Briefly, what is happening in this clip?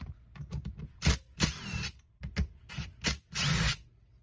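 Cordless impact driver running in several short bursts.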